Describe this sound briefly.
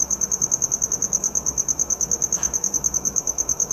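A cricket calling: a high-pitched trill of rapid, even pulses. It starts as a few broken chirps.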